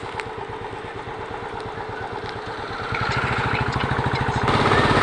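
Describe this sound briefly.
Motorcycle engine running with an even beat of firing pulses.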